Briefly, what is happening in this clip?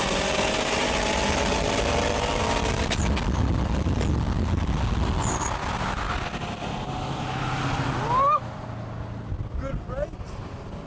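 Car engines heard from inside one of two racing cars, a Mitsubishi Lancer Evolution X among them.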